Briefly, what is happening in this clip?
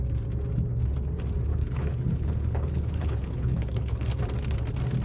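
Rain pattering on a car's windshield and roof, heard from inside the cabin, with many scattered ticks of drops. Underneath is a steady low rumble of the engine and tyres from the moving car.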